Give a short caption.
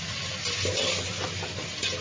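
Raw chicken pieces sizzling in hot oil in a metal pot while a perforated metal skimmer stirs them, clinking and scraping against the pot.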